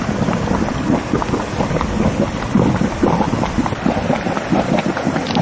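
Geothermal hot spring at the boil, its water bubbling in quick, irregular pops.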